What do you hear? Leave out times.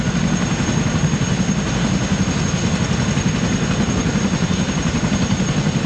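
Boeing CH-47 Chinook tandem-rotor helicopter running on the ground, rotors turning: a loud, steady rapid blade chop with a constant high turbine whine over it.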